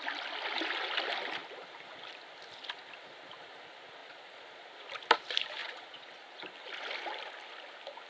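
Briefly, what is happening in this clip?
Canoe paddling: irregular paddle strokes and splashes with dripping water, the sound changing abruptly a couple of times.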